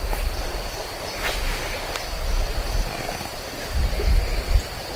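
Outdoor ambience: a steady high-pitched insect drone over uneven low rumbling, with two faint clicks about one and a half and two seconds in.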